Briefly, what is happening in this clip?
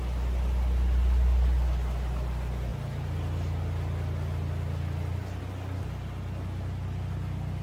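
Narrowboat's inboard diesel engine running at low revs as the boat moves out of a lock, its note shifting a few times as the throttle is worked.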